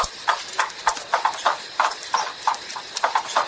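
A quick, fairly regular run of light knocks or clicks, about three to four a second, like hoofbeats, stopping just before the end.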